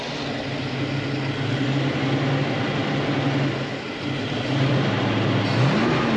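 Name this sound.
car engine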